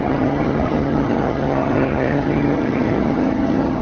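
Steady drone of a New York City subway train standing in the station, with a steady low hum from its running equipment.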